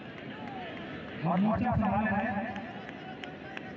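A male commentator briefly speaking in Hindi over a steady background murmur from a spectator crowd.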